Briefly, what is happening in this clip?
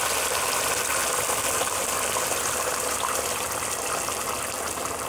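Hot water poured in a steady stream from a glass electric kettle into a stew pot, splashing onto browned meat and filling the pot.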